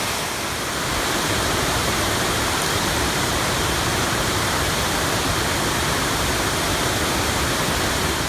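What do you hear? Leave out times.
Waterfall rushing.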